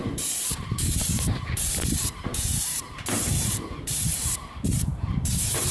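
Paint spray gun on a high-pressure hose spraying grey paint onto metal roof tiles: a loud hiss that starts and stops sharply in about nine short bursts, the trigger pulled on and off about once a second or faster.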